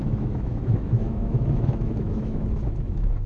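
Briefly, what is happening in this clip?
Cabin noise inside a Toyota four-wheel drive on a muddy bush track: the engine running under a loud, steady low rumble from the tyres and suspension working over rough ground.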